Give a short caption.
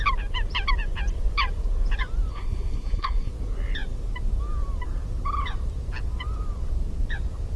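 Eurasian coots calling.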